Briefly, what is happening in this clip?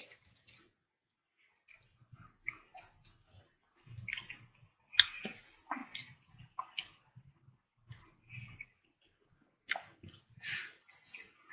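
Mouth sounds of a man eating a beef rib close to the microphone: irregular wet chewing, lip smacks and soft clicks.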